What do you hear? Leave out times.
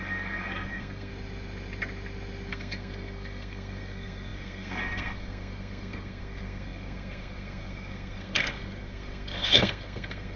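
Crab boat's engine running steadily.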